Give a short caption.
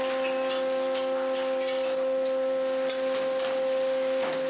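Steady whine of a fishing vessel's deck machinery, holding one pitch with a few higher tones above it, with scattered clicks and knocks over the top.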